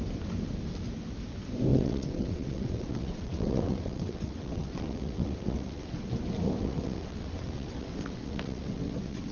Copernicuslaan, Den Haag, Nederland - Thunder and rain
Typical summer thunder and rain.
(recorded with internal mics of a Zoom H2)
Zuid-Holland, Nederland, 10 June 2019, ~15:00